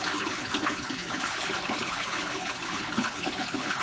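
Steady running water, an even rushing flow.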